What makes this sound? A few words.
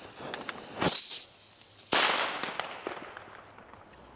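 firework fountain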